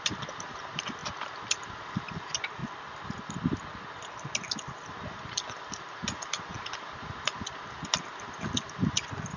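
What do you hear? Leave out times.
Close-miked eating of mutton trotters (paya) in curry by hand: chewing, biting and sucking at the bones, heard as an irregular run of short wet clicks and smacks.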